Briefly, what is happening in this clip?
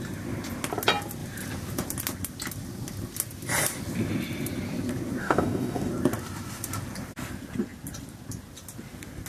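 Scattered clinks and scrapes of steel dinner plates and a metal ladle against a wok during a meal.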